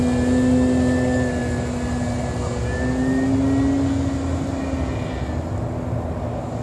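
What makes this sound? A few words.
RC airplane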